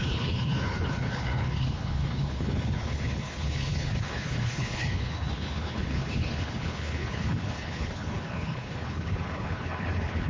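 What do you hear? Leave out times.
Steady outdoor background noise, mostly a low rumble.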